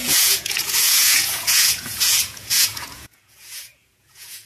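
Short straw hand broom sweeping a bare packed-earth yard: brisk swishing strokes, about two a second, turning much quieter and sparser about three seconds in.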